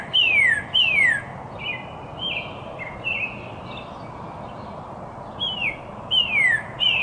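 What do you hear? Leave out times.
Northern cardinal singing.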